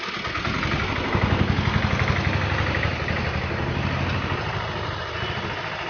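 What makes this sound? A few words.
road traffic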